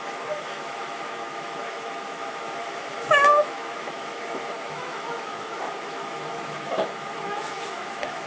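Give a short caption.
Two short, high animal calls, each a single quick pitch glide.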